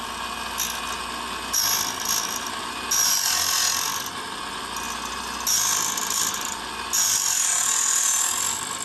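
Foley Belsaw No. 200 key machine running on its belt-driven sewing machine motor while its cutter wheel cuts a Schlage key blank. The cutting gets louder and harsher in four stretches of about a second each, as the blank is pushed into the cutter. The motor bogs down on the deep cuts.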